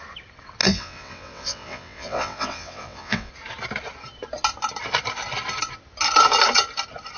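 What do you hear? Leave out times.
Light metallic clicks and clinks as a Svea 123R brass camping stove is handled and fitted into its burner frame.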